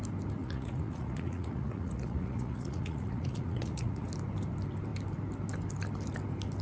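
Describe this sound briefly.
Italian greyhound puppy chewing and gnawing a breath-care dog chew: many small, irregular clicks and crunches of its teeth. A steady low hum runs underneath.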